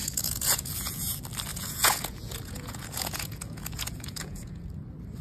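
Foil wrapper of a Topps baseball card pack crinkling and tearing as it is opened, in quick sharp crackles. The loudest comes a little past one and a half seconds in, and the crackles thin out over the last couple of seconds.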